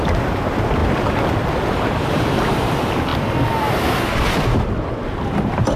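Wind buffeting an action-camera microphone over shallow surf washing around a plastic sit-in kayak. The hiss cuts off about four and a half seconds in as the kayak grounds on the sand, and two short sharp knocks follow about a second later.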